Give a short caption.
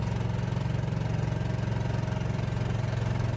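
Golf cart's small engine running steadily as the cart drives along a road: a low drone with a fast, even pulse.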